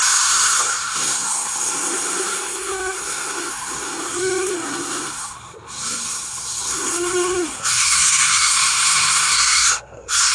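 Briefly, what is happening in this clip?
Huina 1593 RC excavator's electric motors and gearboxes whirring in bursts that start and stop abruptly as the boom, arm and bucket are worked to dig and load dirt.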